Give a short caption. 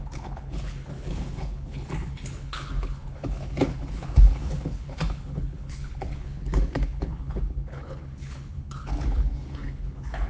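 Hands handling Play-Doh and a plastic mold: irregular small clicks, taps and knocks of plastic, with a few louder knocks, over a steady low hum.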